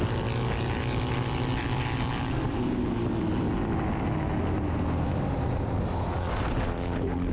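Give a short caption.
Triumph racing motorcycle's engine running hard at track speed, with wind rushing over the onboard microphone; the engine note rises and falls several times through gear changes.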